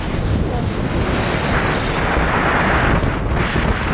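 Extreme wind blast buffeting a GoPro Hero4 Session's microphone: loud, rumbling wind noise with a short lull in the hiss about three and a half seconds in.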